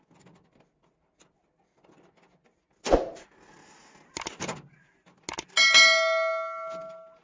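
Metal clanks and sharp clicks of a homemade steel door latch being worked. They are followed about five and a half seconds in by a bright bell-like ding that rings for about a second and a half and dies away.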